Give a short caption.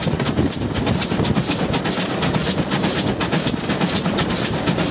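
Green GWR-style steam locomotive hauling a train at a steady running speed, heard from the leading carriage.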